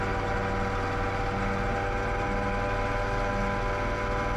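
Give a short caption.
Mosquito ultralight helicopter's engine and rotor running steadily, heard from the open cockpit, with a drone of several held tones over a low rumble.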